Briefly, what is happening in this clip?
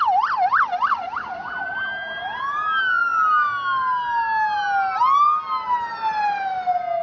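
Several police cruiser sirens sounding as the cars drive past.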